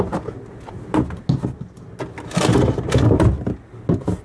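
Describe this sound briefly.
Plastic cosmetic bottles and containers being handled in a cardboard box and set down on a table: a series of irregular knocks and clunks, with rustling of the packed box contents between them.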